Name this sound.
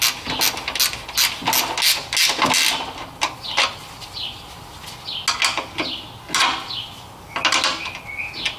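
ratchet wrench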